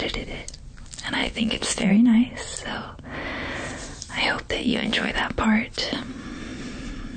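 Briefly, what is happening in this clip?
Only speech: a woman speaking softly, half-whispered, close to the microphone.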